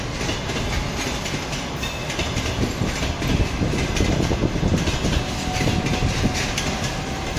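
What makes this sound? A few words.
passenger train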